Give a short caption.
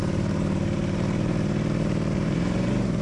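Side-by-side UTV engine running throughout.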